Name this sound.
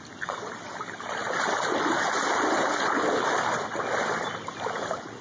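floodwater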